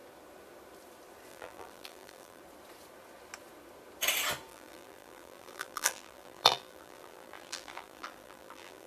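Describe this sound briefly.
Metal meatball scoop scraping and knocking against a stainless-steel mixing bowl as ground-meat mixture is scooped out.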